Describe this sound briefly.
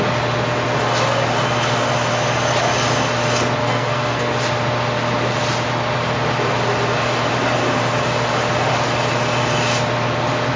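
Steady drone of running shop equipment with a low hum, with softer scraping of a hand plane shaving the edge of a birch floorboard coming and going over it.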